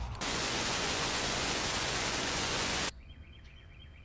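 Loud, even TV static hiss that starts about half a second in and cuts off suddenly about three seconds in: a live broadcast feed going dead.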